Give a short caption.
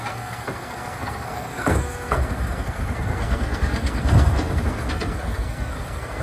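Autocar ACX garbage truck with a Labrie Automizer side-loading arm at work: engine running while the hydraulic arm lifts and dumps wheeled trash carts, with sharp bangs and clanks of cart and arm against the hopper.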